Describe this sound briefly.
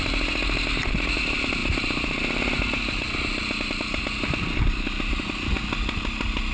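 Trials motorcycle engine idling with a fast, even pulse.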